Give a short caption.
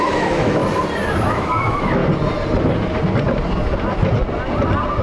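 Roller coaster train rolling slowly along its steel track, wheels rumbling and clattering over the rail joints, with voices over it.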